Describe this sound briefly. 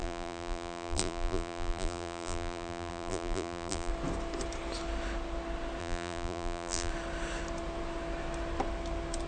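Scattered light clicks and taps of hands and a small screwdriver handling parts and wires on a circuit board while a zener diode is swapped out, over a steady electrical hum.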